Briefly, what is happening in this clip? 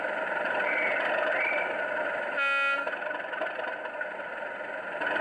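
Model Class 37 diesel sound from a Loksound V4 decoder playing a Legomanbiffo sound file through speakers in the loco body and fuel tanks: the English Electric engine running with the locomotive standing.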